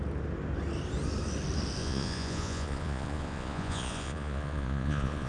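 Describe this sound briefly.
Electric 1/10-scale RC desert buggy running on asphalt, its motor whining faintly as it rises and falls in pitch with the throttle, over a steady low rumble.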